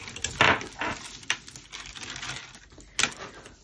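Hands rummaging through a tangled heap of broken costume jewellery: beads, chains and cords rustling and clicking against each other, with a sharp clack about half a second in and another after about three seconds.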